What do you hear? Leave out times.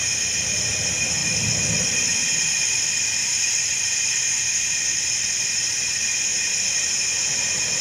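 Compressed air hissing steadily from an air nozzle into a homemade soda-bottle smoker taped to a diesel truck's tailpipe, pushing cigar smoke through the exhaust for a smoke test to find an exhaust leak. The hiss is high-pitched and unbroken.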